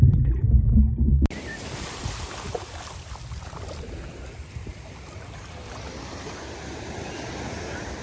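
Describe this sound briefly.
Loud, low, muffled rumbling with scattered knocks.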